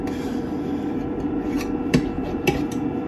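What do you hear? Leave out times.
Plastic scraper scraping excess resin off a resin 3D printer's build plate in short, intermittent strokes.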